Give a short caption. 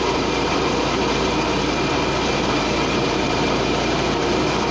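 ATV-towed wood chipper's engine running steadily at speed with no branch being fed, an even mechanical drone.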